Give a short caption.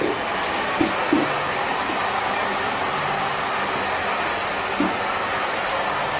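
Handheld hair dryer running steadily at one speed, blowing air through a person's hair.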